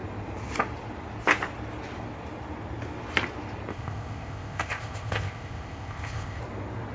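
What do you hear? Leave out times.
Scattered crinkles and clicks of a paper leaflet and sealed plastic bags of LEGO bricks being handled.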